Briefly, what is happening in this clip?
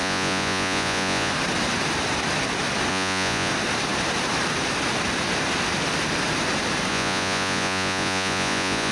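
Steady rush of water pouring over Brooks Falls, an even hiss that does not change.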